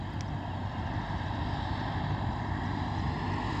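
Propeller-driven light aircraft approaching low, its steady engine drone slowly growing louder as it nears.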